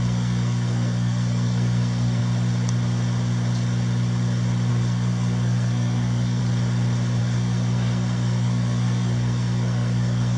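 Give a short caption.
Steady low electrical hum with a faint hiss from a Red Sea Max 130 reef aquarium's running pumps, unchanging throughout.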